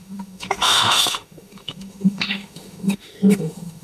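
Close-up chewing and mouth sounds of a person eating rice and stir-fried snake, with a short hissing burst about a second in and a few soft clicks near the end.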